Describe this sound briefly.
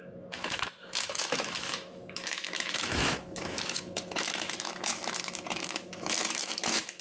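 Handling noise of a hard drive being unwrapped and mounted.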